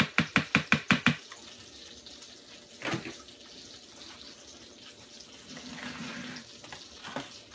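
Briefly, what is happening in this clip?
Fork beating eggs in a plastic bowl.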